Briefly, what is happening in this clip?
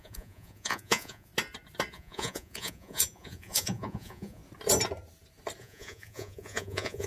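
Irregular metallic clinks and clanks of hand tools and mower blade hardware being handled and set down while the blades are changed on a zero-turn mower.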